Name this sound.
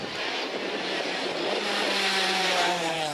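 rally car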